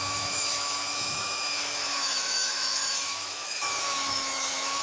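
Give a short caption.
Jobsite table saw ripping wooden boards: a loud, steady motor whine over the cutting noise, its pitch dipping slightly as the blade takes the load.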